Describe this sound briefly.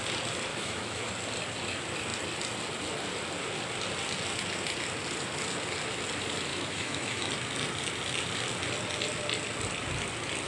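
Heavy rain falling steadily, a dense, even patter of drops with no let-up.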